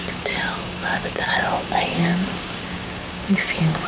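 A woman whispering softly, with a few sharp clicks.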